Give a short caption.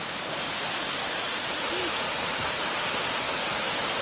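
Steady rushing hiss of a waterfall pouring down a rocky cliff.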